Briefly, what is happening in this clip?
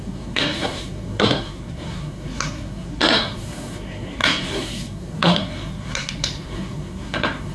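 Rolling pin knocking and tapping on a work table as a thin sheet of pastillage is rolled out in short pushes and lifted.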